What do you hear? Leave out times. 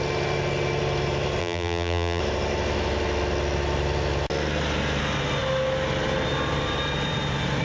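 Diesel engine of a Caterpillar Challenger rubber-tracked tractor running steadily under load as it pushes grass silage up the clamp with a front blade.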